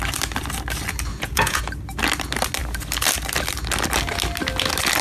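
Scissors cutting through a foil blind bag, then the foil crinkling and rustling as the packet is pulled open by hand, with many small crackles and one sharp click a little past halfway.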